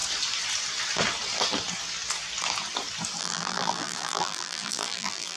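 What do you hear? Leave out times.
Steady rain on forest foliage, with irregular sharp drips and taps of drops on leaves scattered throughout.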